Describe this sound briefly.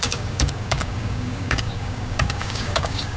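Typing on a laptop keyboard.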